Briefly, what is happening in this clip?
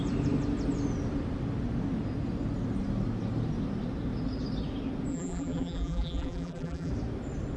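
Outdoor ambience: a steady low rumble with small birds chirping now and then.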